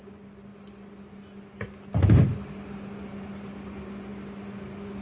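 A single loud thump a little over two seconds in, just after a faint click, over a steady low electrical hum.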